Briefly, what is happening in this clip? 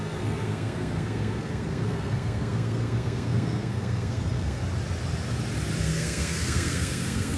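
City road traffic: engines running low and steady.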